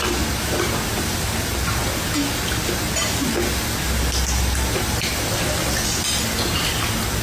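Eating at a table: a scattering of single small clicks from crunchy chewing, chopsticks and ceramic bowls, unevenly spaced, over a faint low hum.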